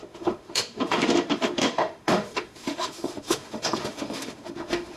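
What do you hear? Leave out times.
Hand tools working the Jeep's fender bolts.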